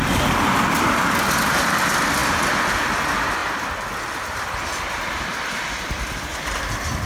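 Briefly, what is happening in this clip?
Wind and road noise on a phone's microphone carried on a moving bicycle.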